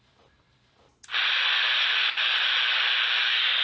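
Hitachi TH-620 pocket transistor radio switching on with a click about a second in, then loud, steady static hiss from its small speaker, dipping briefly once. The volume is stuck at full, which the repairer puts down to failed electrolytic capacitors.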